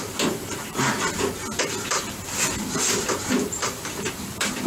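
Irregular light clicks and knocks, about a dozen, from hands and tools working on a 1964 Volkswagen bus engine.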